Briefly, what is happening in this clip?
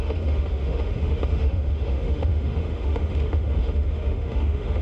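Steady low rumble of wind buffeting the microphone of a bike-mounted camera while cycling, mixed with road noise from the ride.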